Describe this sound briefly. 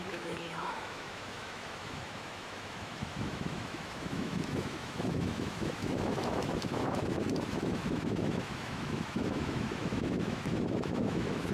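Wind gusting and rustling leaves, with wind buffeting the microphone.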